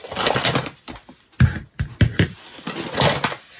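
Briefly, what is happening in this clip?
Fiskars scissors being handled and set down on a hard surface: a series of irregular clicks and knocks.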